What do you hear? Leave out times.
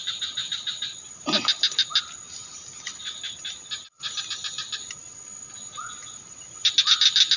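Swamp insects: a steady high-pitched drone.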